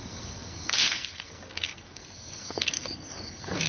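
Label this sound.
pellet gun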